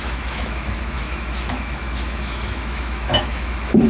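Light clinks of steel open-end wrenches against the Wiwa pump's lower piston rod and cup seal as the seal is unscrewed, then two dull knocks in quick succession near the end.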